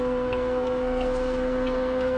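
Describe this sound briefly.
Cabin sound of a SAAB 9-5 Aero's turbocharged four-cylinder as the car pulls away from a standstill.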